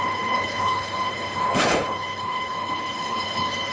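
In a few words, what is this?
excavator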